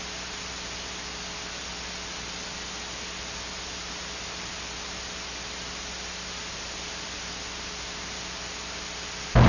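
Steady hiss with a faint hum: the sound system's background noise while no one is at the microphone. Near the end, loud noise cuts in suddenly.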